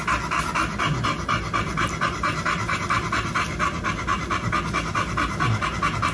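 American bully mother dog panting in a quick, even rhythm, several breaths a second, while whelping her litter.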